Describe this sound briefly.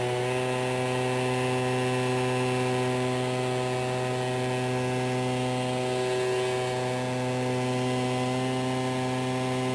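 Electric motor and propeller of a small RC flying-wing plane hovering nose-up in a prop hang: a steady buzzing whine made of several pitches, sliding up and down as the throttle is worked.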